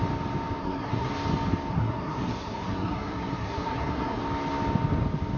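Outboard motor of a small fishing boat running steadily at speed, a steady whine over a low rumble, with rushing wind on the microphone.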